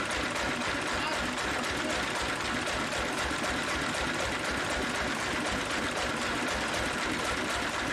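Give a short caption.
Sawmill band saw machinery running steadily and loudly, with a rapid, even beat underneath.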